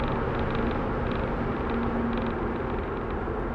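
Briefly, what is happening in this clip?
1964 Chevrolet Impala's 327 V8 and its tyres, heard from inside the cabin while driving at steady speed. The low engine hum swells and eases a little with the throttle.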